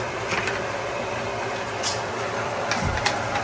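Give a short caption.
Steady whirring hum of a kitchen stove's exhaust fan, with a few faint clicks as cooking oil is poured from a plastic bottle into a pan.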